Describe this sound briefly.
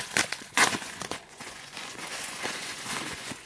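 Clear plastic packaging crinkling and rustling in the hands as it is handled and opened.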